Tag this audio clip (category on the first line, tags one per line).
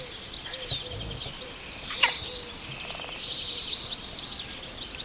Sound effects > Animals
BIRDSONG
FROGS
LAKE
NATURE
WILDLIFE